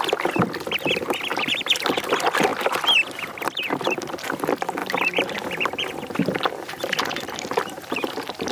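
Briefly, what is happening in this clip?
A group of ducklings peeping together.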